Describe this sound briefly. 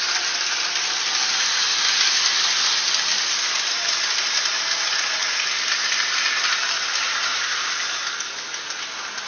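Six sharp switching clicks in two quick groups of three, from the layout's electrical control gear.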